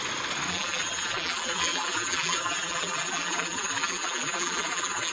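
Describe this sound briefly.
Heavy diesel engine idling steadily, with no change in speed.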